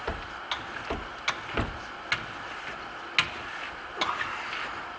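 A Venetian plaster trowel burnishing Grasello plaster, making a sharp click roughly once a second as the blade strokes across the surface. There are a few dull knocks early on and a short scrape near the end. The plaster is being compressed to a polish as it dries.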